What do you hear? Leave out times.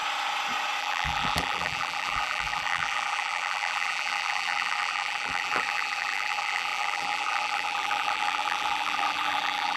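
Model Deltic diesel locomotive running slowly along the layout track, a steady mechanical whirring and clattering from its motor, gears and wheels.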